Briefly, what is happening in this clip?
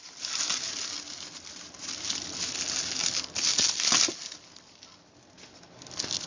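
Bubble wrap and a clear plastic sleeve crinkling as a parcel is unwrapped by hand.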